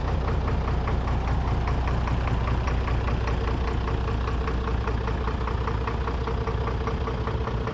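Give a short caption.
Scania P94D 230 truck's diesel engine idling steadily, with an even diesel clatter.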